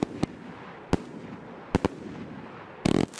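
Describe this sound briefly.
Consumer firework cake firing: sharp shots and bursts at uneven intervals.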